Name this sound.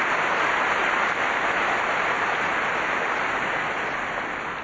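crowd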